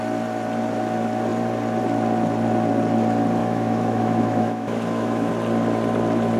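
Boat's outboard motor running steadily under way: a loud, even engine drone.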